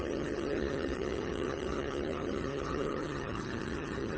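Handheld hair dryer running steadily, blowing air to dry a wet dog's coat.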